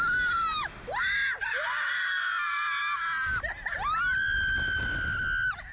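Two girls screaming on a SlingShot reverse-bungee ride: a run of high screams, several short ones and then one held for about two seconds, over wind rumbling on the microphone.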